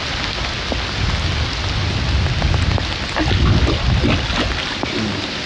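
Steady outdoor hiss with a low, uneven rumble of wind on the microphone and a few scattered light ticks.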